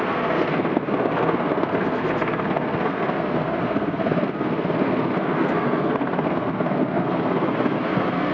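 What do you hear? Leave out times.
Rescue helicopter hovering above a cliff during a hoist pickup, its rotor and turbine engine running steadily.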